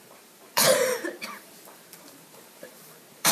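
A person coughing: two loud coughs, a longer one about half a second in and a shorter one near the end.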